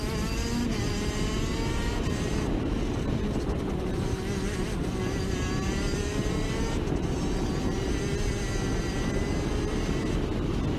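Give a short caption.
Vortex 125cc two-stroke shifter kart engine heard onboard at racing speed, its note rising and falling as it revs through the gears.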